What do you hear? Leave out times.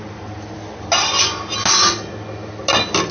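Metal spoon and pot lid clinking and clattering against a cooking pot as the pot of potato-and-mince curry is stirred and covered. Several separate strikes.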